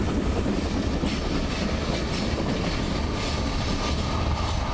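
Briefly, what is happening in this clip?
Freight train of tank cars rolling past close by: steel wheels clicking over the rail joints in a steady run of clacks, with a thin steady wheel squeal from the curving track.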